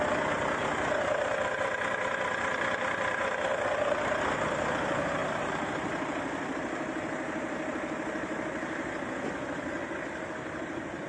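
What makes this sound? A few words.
truck engine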